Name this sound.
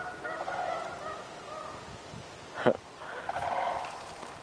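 goose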